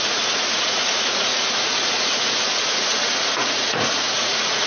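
Chicken breast, Brussels sprouts and diced red onion sizzling in a sauté pan with a steady hiss, the onion just added. Two short knocks sound about three and a half and four seconds in.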